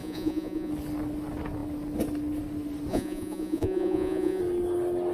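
A small motorboat's motor running steadily, with a constant whine under wind and water noise. The whine steps slightly higher in pitch about three and a half seconds in, and a few light knocks sound along the way.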